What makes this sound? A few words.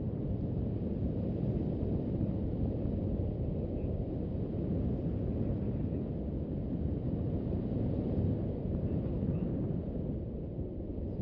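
wind noise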